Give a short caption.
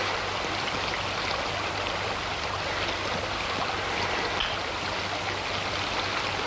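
Steady, even hiss, the background noise of an old black-and-white film soundtrack.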